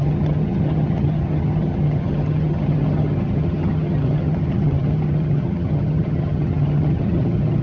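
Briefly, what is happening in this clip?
Boeing 777-300's turbofan engines at takeoff thrust heard inside the cabin from a seat beside the wing: a loud, steady low roar with rushing air as the airliner lifts off and climbs.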